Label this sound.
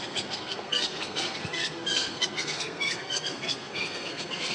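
animal call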